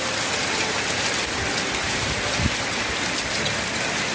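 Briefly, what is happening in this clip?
Hail falling hard on grass, gravel and a wooden deck: a dense, steady clatter of small hailstones.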